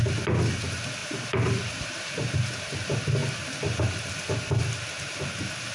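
Stone pestle grinding and pounding pale chopped pieces in a stone mortar: irregular scraping of stone on stone with a few sharper knocks, the loudest about a half and one and a half seconds in.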